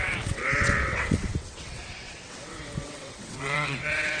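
Sheep bleating three or four times, each call short and wavering, with a low rumble on the microphone during the first second or so.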